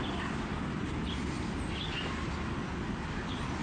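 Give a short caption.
Outdoor background noise: a steady low rumble with a few short, faint high chirps scattered through it.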